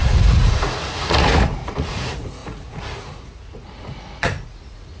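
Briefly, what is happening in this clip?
Handling of a diecast metal scale model of a Komatsu PC4000 face shovel: a few small clicks as the bucket and arm joints are moved by hand.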